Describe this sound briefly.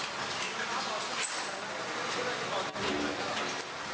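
Packaging machinery running on a factory floor: a steady mechanical din with many rapid clicks and clatters, with people's voices mixed in.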